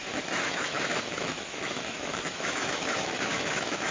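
Oxyhydrogen (HHO) gas torch flame playing on a metal part: a steady hiss laced with dense fine crackling as sparks fly off the heating metal.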